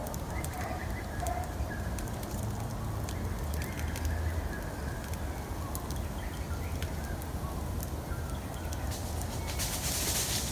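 Small wood fire of kindling sticks crackling in a metal fire pit, with scattered sharp pops, a steady low rumble and a brief hiss near the end. Faint bird calls sound in the background.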